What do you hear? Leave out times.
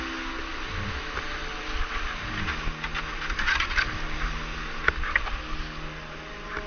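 White-water rapids rushing and splashing around a kayak running a drop, with water hitting the camera and a heavy low rumble on the microphone.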